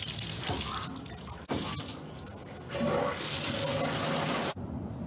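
Water running in a bathtub shower, pouring from the tub spout and spraying from the overhead shower head into the tub as a loud steady hiss. It stops abruptly about four and a half seconds in, leaving a much quieter steady background with a low hum.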